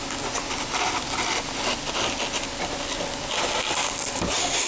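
Scissors scraping and snipping at a small cardboard box to cut it open: irregular light scratching and clicking, with a sharper click near the end.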